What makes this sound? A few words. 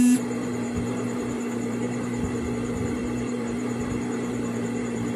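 electrical hum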